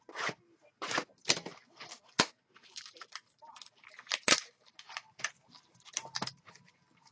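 Plastic shrink-wrap on a trading-card box crinkling and tearing as it is unwrapped, an irregular run of sharp crackles and rustles, the loudest two cracks about two and four seconds in.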